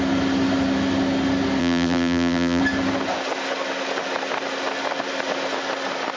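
Metal-forming press running as it deep-draws a flat metal disc into a pot: a loud, steady machine hum with a hiss, starting abruptly about a quarter second in. The lower rumble drops out about three and a half seconds in while the hum carries on.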